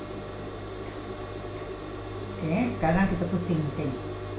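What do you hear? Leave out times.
Industrial sewing machine humming, with short runs of stitching and rustling fabric as the neckline piping is fed through the curve, stop and start.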